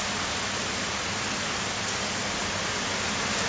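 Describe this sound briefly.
Heavy summer rain falling steadily, an even hiss.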